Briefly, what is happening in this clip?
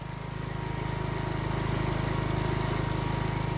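1975 Gravely Professional 5460 walk-behind tractor's engine running, its speed sagging and picking back up a couple of times.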